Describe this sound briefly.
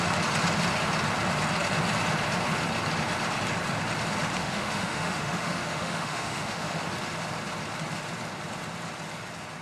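Combine harvester running as it harvests in the field.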